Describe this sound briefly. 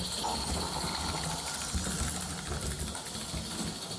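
Live steam O gauge model locomotive running past on metal track: a steady hiss of steam over the rumble of its wheels and small clicks at the rail joints. It grows louder as it passes.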